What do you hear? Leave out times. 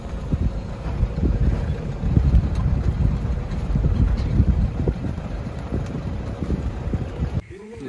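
Low, gusty rumble of wind buffeting the microphone over a car moving slowly across the bridge.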